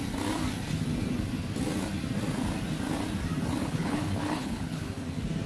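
Motorcycle engine running, its revs rising and falling repeatedly as the throttle is worked by hand.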